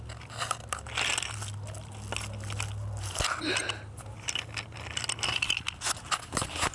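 Dry grass and plant litter crunching and crackling, with many irregular sharp clicks and rustles, as a toy train is pushed through it by hand.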